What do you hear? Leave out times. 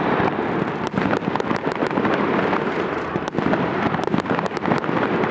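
Large fireworks display: a dense, continuous crackle of bursting shells over a steady rumble.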